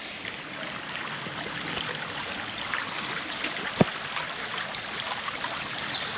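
Shallow brook trickling and babbling steadily over its bed, growing a little louder as it goes. A single click sounds a little past halfway, and a few high chirps come over the water in the second half.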